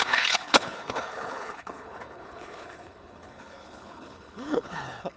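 Skateboard landing on concrete after a handrail trick: two sharp cracks of the board hitting the ground less than a second apart, then the wheels rolling away and fading. A short voice-like sound near the end, then the sound cuts out.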